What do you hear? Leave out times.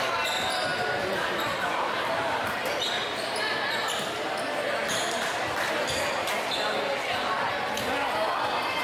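Gym crowd talking and calling out over a basketball game, with the ball bouncing on the hardwood floor, echoing in the large hall.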